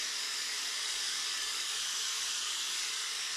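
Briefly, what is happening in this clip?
Ryobi drill running at low speed, spinning a foam polishing ball against a plastic headlight lens: a steady motor whine and hiss.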